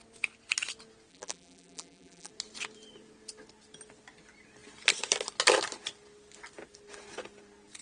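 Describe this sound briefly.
Hands handling plastic slime tubs and slime: lids clicking and knocking against a glass bowl, slime squished and scooped out of a tub, and a paper towel crinkling.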